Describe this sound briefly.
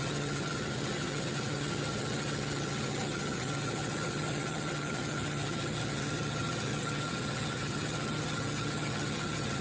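Engine-driven band sawmill running steadily with an even engine drone.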